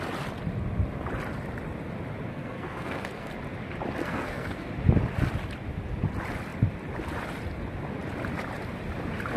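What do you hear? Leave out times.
Surf washing in over a shallow reef flat.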